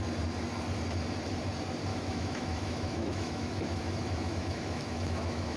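Steady low electric hum of a running room appliance, with a couple of faint taps as a cardboard box is handled a little past halfway.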